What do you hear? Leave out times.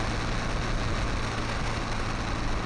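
Motorcycle engine running under way, with wind and road noise over the microphone.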